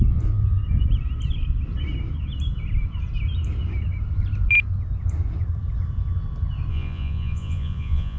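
Small birds chirping over a low wind rumble, with a faint steady whine in the background and a single short beep about four and a half seconds in.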